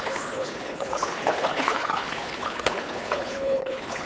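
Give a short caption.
Wooden paddle dipping and pulling through floodwater as a small boat is rowed, with irregular small splashes and drips.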